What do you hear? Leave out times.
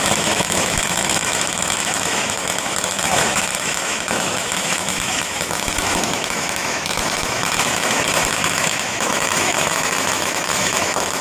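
Firecrackers going off in a rapid, continuous crackle of sharp cracks that keeps up without a break.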